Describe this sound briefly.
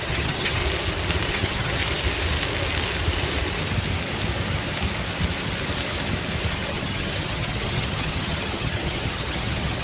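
A wood fire crackling.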